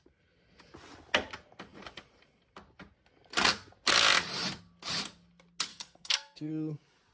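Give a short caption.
Cordless power tool run in short bursts to back out a mower engine's motor mount bolt, with clicks and metal knocks in between.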